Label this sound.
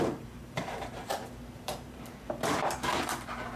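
stream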